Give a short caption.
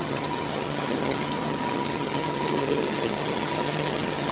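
Street ambience: a steady wash of traffic noise from cars on the road alongside, with a thin steady whine underneath.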